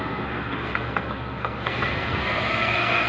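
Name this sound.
machinery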